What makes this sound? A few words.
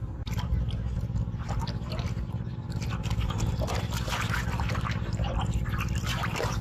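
water splashing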